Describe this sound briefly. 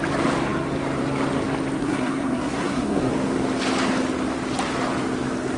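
A boat motor running at a steady pitch, over wind and lapping water.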